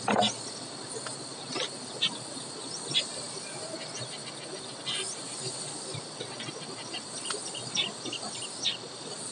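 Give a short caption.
Steady high insect chorus.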